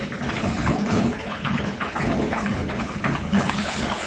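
Several dogs eating water-soaked kibble from one shared bowl: busy, irregular slurping, lapping and chewing with many small wet clicks.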